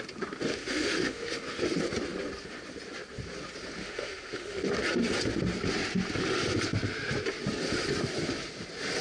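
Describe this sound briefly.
A person crawling through a tight rock passage: caving oversuit and gear scraping and rustling against stone, with scattered knocks and clicks on rock.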